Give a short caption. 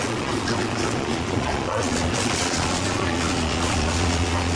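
Dogs at play.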